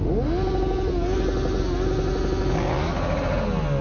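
Sport motorcycle engine revved up sharply and held at high revs for about two and a half seconds, then dropping back toward idle.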